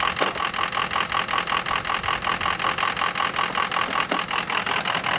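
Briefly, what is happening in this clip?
An engine idling steadily.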